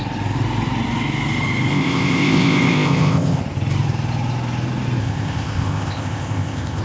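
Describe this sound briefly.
A motor vehicle's engine running close by.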